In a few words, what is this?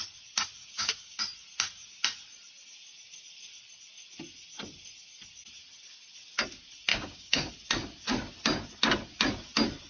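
hammer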